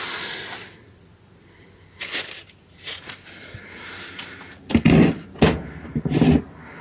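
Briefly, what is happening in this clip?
A steel swivel-plate (lazy-susan) bearing being handled.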